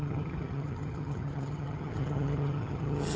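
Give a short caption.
Yamaha scooter ridden through city traffic: a steady low rumble of engine and road.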